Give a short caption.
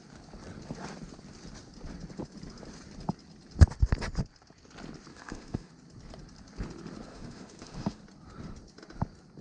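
Mountain bike rattling and knocking as it rolls over a rough, muddy dirt track.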